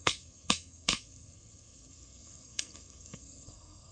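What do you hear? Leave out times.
Steady high-pitched insect chorus.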